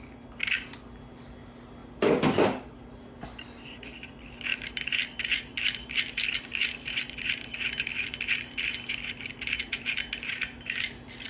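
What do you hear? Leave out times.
Metal parts of a ceiling fan's light kit and switch housing clinking and rattling as they are unscrewed and handled.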